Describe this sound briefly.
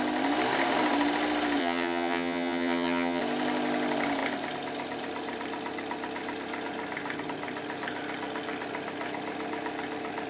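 Elna Lotus SP electric sewing machine stitching through thick layers of denim, its motor hum and rapid needle strokes running throughout.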